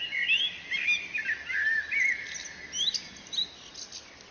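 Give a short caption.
Garden songbirds chirping and singing, short quick runs of high notes repeated again and again.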